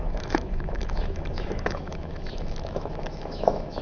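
Plastic heat-shrink bag rustling and crinkling as its neck is gathered around a straw and fastened with a zip tie, with scattered small clicks over a low steady hum.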